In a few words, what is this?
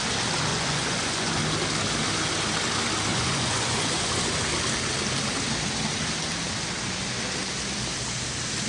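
stream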